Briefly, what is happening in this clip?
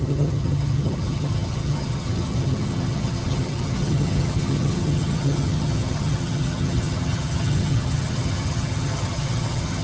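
Ambient intro of a death metal recording.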